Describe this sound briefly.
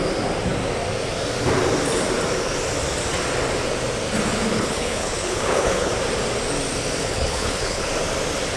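1/12-scale GT12 electric pan cars racing on a carpet track in a reverberant hall: a faint, wavering high whine of their brushless motors over a steady background hum, with a few sharp knocks at intervals.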